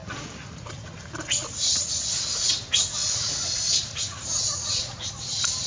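Long-tailed macaques eating watermelon at close range: wet chewing, slurping and sharp smacking clicks. About a second in, a loud steady high hiss joins the chewing.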